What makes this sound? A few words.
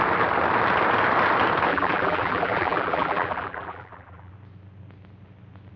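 applause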